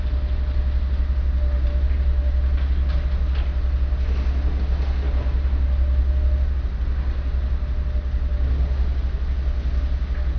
Ln., Jinhua St., East Dist., Hsinchu City - In the alley
In the alley, The sound of birds, Demolition of old house, traffic sound, Binaural recordings, Sony PCM D100+ Soundman OKM II
Hsinchu City, Taiwan, 6 October